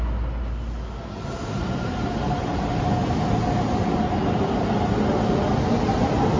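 Low steady hum inside an electric train's cab. About a second in it gives way to a red Keikyu electric train running past a station platform, its wheels rumbling on the rails with a faint motor whine, growing louder.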